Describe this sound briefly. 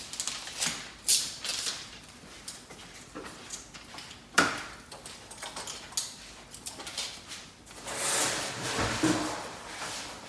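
Intermittent light clicks and taps from hands and tools working window film on a glass door.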